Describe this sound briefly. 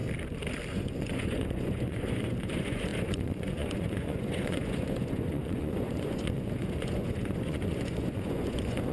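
Loud, steady wind buffeting the microphone of a mountain bike's handlebar camera during a fast downhill ride, mixed with the rumble of the tyres on a dirt and grass trail.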